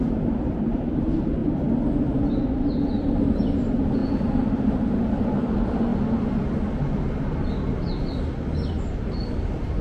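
Low, steady rumble of a Toei Oedo Line subway train in the underground station, easing off in the second half. A few faint, short high chirps sound over it.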